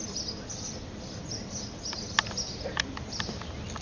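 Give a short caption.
Outdoor ambience.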